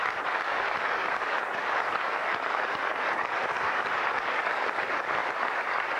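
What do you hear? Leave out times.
Audience applauding in a large hall: steady dense clapping from many hands.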